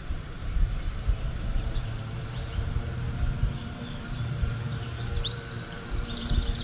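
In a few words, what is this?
songbird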